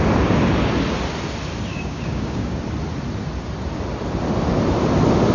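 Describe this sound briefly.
Surf breaking on a sandy beach.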